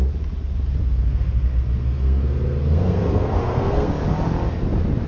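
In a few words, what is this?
car engine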